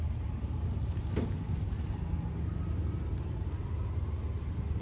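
Steady low engine noise of motor traffic close by, with one sharp click about one and a half seconds in.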